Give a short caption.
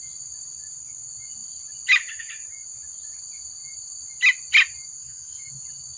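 Juvenile yellow-vented bulbul (trucukan) calling.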